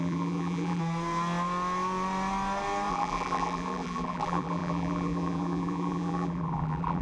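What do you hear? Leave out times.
Race-prepared Honda Civic's four-cylinder engine, heard from inside the stripped cabin, pulling hard under full throttle with its pitch rising.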